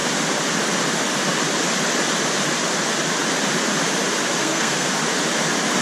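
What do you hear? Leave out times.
Whitewater rapids rushing steadily.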